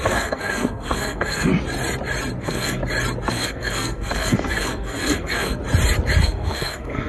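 Hand pruning saw cutting through a tree branch, a steady back-and-forth rasp of about three strokes a second that stops about six and a half seconds in.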